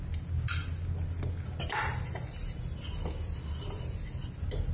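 A steel spoon quietly stirring thick rice kheer in a steel pan, with a few light clinks of metal on metal, the sharpest about two seconds in.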